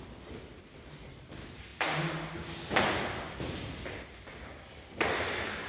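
A table tennis ball struck three separate times, each a sharp click that rings out in a large hall. The strikes come about two, three and five seconds in.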